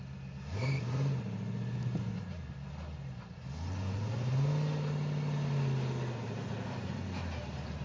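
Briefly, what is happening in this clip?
Off-road Jeep's V8 engine labouring at low revs as it crawls over dirt mounds.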